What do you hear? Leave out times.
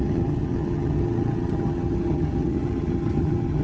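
Boeing 737-800 cabin noise: the steady drone of its CFM56-7B turbofan engines and the airflow, with a constant hum and a fainter higher tone over a wide rumble and hiss.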